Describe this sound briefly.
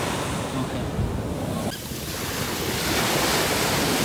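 Ocean surf breaking and washing up a sandy beach.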